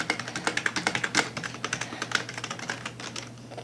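Typing on a Genius computer keyboard: a quick, dense run of key clicks that thins out and stops shortly before the end.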